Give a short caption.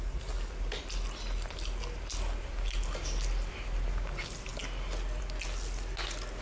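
Close-miked chewing of a mouthful of rice and curry eaten by hand, with many sharp wet mouth clicks and smacks, over a steady low hum.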